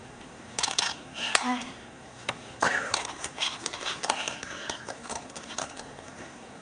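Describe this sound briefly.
A baby knocking a wired computer mouse against a laptop keyboard and pressing its keys. The result is irregular plastic clicks, taps and clatters, some coming in quick runs.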